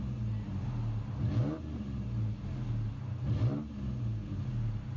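2008 Ford Ranger's 4.0-litre V6 running through a Flowmaster Super 44 split dual exhaust, idling and then blipped twice about two seconds apart, each rev a quick rise in pitch that falls straight back to idle.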